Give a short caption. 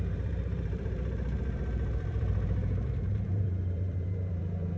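Hisense 7 kg front-loading washing machine running in the last minute of its wash cycle: a steady, low mechanical hum and rumble from the drum and motor.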